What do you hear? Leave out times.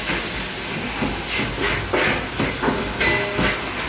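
Onion frying in a pan with a steady sizzle, a spatula scraping against the pan in irregular strokes as it is stirred.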